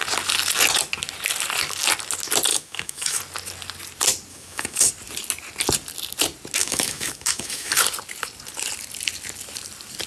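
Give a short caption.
Hands squishing, pressing and stretching a large mass of slime mixed with small beads, giving irregular sticky pops, clicks and crackles as it is worked.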